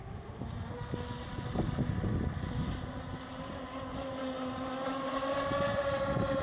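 Radio-controlled fast-electric (FE) race boat running flat out across the water, its electric motor giving a steady whine that grows louder and rises slightly in pitch as it comes close, about two-thirds of the way through. Wind rumbles on the microphone underneath.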